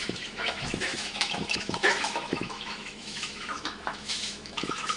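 Water pouring from a plastic water bottle into a plastic shaker cup full of ice.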